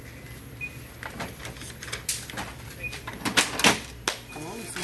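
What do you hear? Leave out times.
Point-of-sale counter sounds as a cashier rings up a sale: scattered sharp clicks and knocks, a few short faint beeps and a steady low hum.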